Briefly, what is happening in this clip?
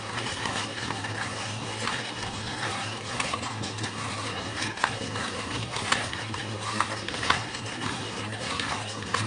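Concrete mixer running steadily: a constant low motor hum under a continuous dense rattling clatter from the turning drum.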